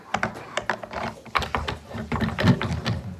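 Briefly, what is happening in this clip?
Plastic toy sleigh being pushed and handled on a tabletop: irregular clicking and clattering, with a few dull knocks.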